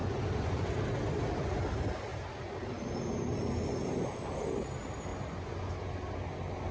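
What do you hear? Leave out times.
Motorbike engine running steadily while riding, with the surrounding city traffic heard around it.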